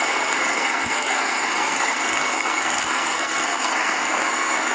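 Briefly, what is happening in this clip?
Heavy machinery engine, an excavator used to dig through rubble, running steadily with no change in loudness.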